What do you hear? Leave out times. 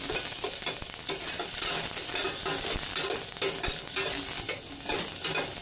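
Sliced onions sizzling in a stainless steel pot while a metal ladle stirs and scrapes them, clinking against the pot.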